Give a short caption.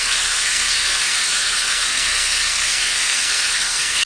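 Slices of meat sizzling in a cast-iron skillet over a camping gas burner, a steady frying hiss.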